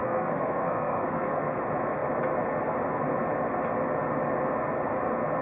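Steady hum and hiss inside a stationary train cabin, the kind of sound made by air conditioning and auxiliary equipment running, with no marked change.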